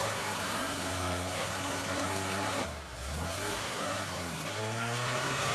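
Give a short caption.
Off-road 4x4 engines revving up and down under load.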